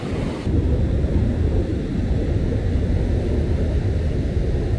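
Strong wind buffeting the microphone, a loud steady low rumble that jumps up about half a second in, over the wash of breaking surf.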